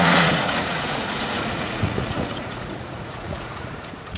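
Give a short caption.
Jeep Cherokee 4x4 engine revving as it drives through a shallow pond, its wheels sending up loud splashing water.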